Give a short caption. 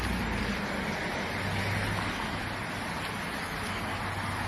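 Road traffic.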